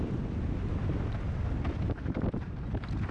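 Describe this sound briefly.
Wind buffeting a helmet-mounted camera's microphone at downhill racing speed, mixed with the clatter and rattle of a mountain bike over loose rocky ground, with frequent sharp knocks from the wheels hitting stones.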